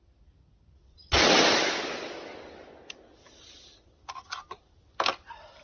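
A single shot from an FN SCAR 17S semi-automatic rifle in 7.62×51 mm, about a second in, with the report echoing and fading over nearly two seconds. A few faint clicks and knocks follow near the end.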